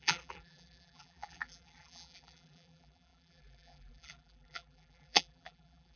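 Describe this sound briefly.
Hands handling a leather camera pouch and the camera: scattered clicks and rustles.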